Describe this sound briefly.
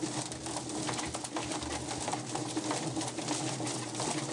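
Whizbang chicken plucker running: its 1 HP electric motor drives the spinning featherplate with a steady hum, while the bird tumbles against the rubber plucker fingers in quick, irregular knocks under a hiss of water spray.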